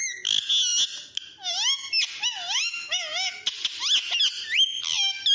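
Indian ringneck parakeet calling in a fast, nearly unbroken string of chirps and whistled notes that swoop up and down in pitch.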